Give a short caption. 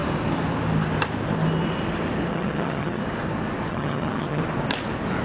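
Skateboard wheels rolling over stone tiles, with repeated sharp clacks and knocks of the deck and trucks hitting the ledge and ground.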